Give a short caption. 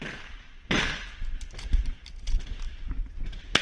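Shotgun firing rapidly, a dozen or more shots in quick pairs and short strings with brief pauses between, each shot trailing a short echo.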